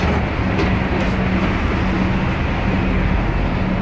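Steady whirring drone of commercial kitchen ventilation, exhaust hood and oven fans, with a low steady hum underneath.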